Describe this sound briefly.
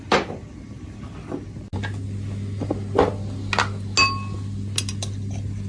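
Scattered clinks and knocks of tableware as a metal spoon and glass jars and bowls are handled and set down on a table.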